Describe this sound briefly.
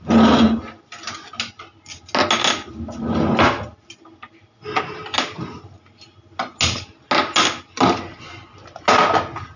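Aluminium pressure cooker being handled on a stovetop and its lid fitted and locked: scattered metal clinks, knocks and scrapes.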